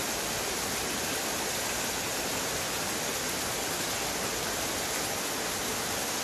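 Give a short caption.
Tap water running steadily into a bowl of blackberries in a steel sink, rinsing the berries.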